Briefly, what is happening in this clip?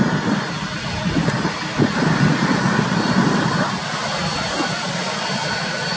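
Pratt & Whitney PW4060 turbofans of a Boeing 767-300ER at taxi thrust: a steady high whine over an uneven low rumble.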